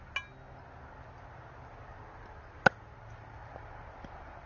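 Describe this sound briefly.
Meat cleaver chopping a raw chicken into pieces on a wooden chopping board.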